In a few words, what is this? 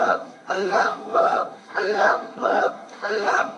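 chanting crowd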